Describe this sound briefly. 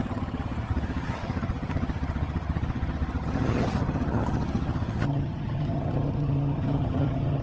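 Yamaha Raptor 700R ATV's single-cylinder engine, fitted with a Monster aftermarket exhaust, running under load on a trail ride, its revs rising and falling as the throttle is worked, with the machine rattling over rough ground.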